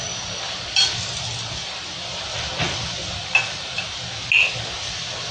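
Chopsticks tapping and clicking against the pot and the oden ingredients as they are arranged in the broth: a handful of light clicks, the loudest about two-thirds of the way through, with a brief ring.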